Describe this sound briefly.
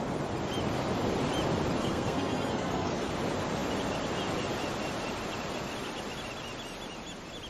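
Steady rushing water from rain and a waterfall or creek.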